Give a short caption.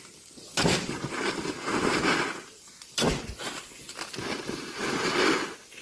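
Three sharp knocks or impacts.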